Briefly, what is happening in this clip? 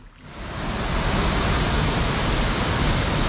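Rushing water of a small river tumbling over rocks in rapids.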